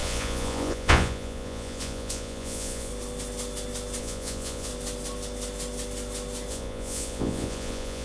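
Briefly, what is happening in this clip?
Steady electrical hum made of several fixed tones.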